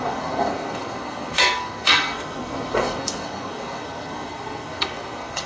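Two sharp metallic clinks with a short ring, about half a second apart, then a few lighter ticks: a steel socket wrench knocking against the front brake caliper mounting bracket and its bolts as it is fitted to take them out.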